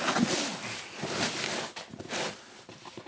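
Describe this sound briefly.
Knife slicing through packing tape on a cardboard shipping box, in several scraping strokes, with cardboard rustling and scraping as the box is worked open.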